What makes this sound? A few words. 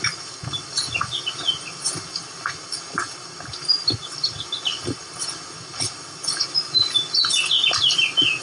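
footsteps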